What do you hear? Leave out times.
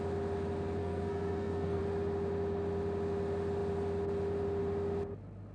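Diesel engine of a Liebherr LTM 1800 mobile crane running steadily with a steady whine over a low hum.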